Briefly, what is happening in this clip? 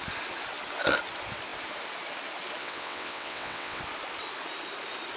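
Mountain stream water running over rocks, a steady rushing hiss.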